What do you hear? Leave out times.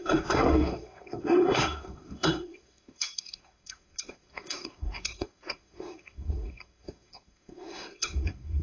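Close chewing of instant noodles and bacon in separate bouts with short pauses.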